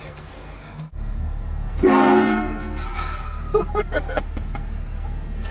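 Car-mounted train horn giving one loud blast about two seconds in, over a steady low engine rumble.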